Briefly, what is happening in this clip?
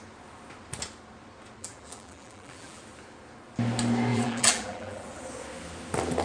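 Thin sheet-metal body pieces of a model car being handled and fitted: a few light clicks.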